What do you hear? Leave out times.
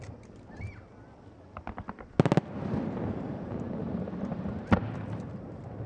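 Aerial fireworks bursting.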